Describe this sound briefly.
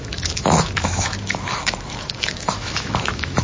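A pug chewing a hard Milk-Bone dog biscuit: a long run of crisp crunches and clicks.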